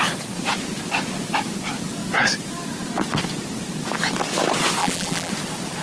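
A small dog plunging through deep snow: scattered soft crunches and breathy dog sounds, with one louder breathy sound a little before the middle and a couple of sharp knocks just after it.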